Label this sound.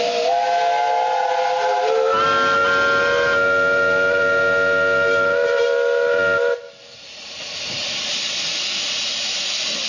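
steam locomotive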